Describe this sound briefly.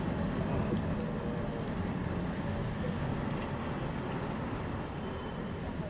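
Steady urban traffic noise, with vehicle engines running as a continuous low rumble.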